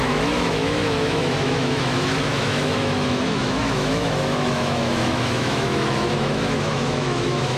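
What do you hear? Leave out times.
Dirt late model race cars' V8 engines running hard at race pace, their pitch rising and falling as the throttle comes on and off through the corners.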